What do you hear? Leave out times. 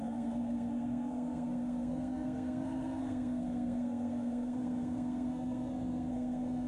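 Brushless motors of a 6-inch FPV quadcopter (T-Motor F80 Pro 1900KV on 6S, turning Gemfan 5042 props), heard from on board.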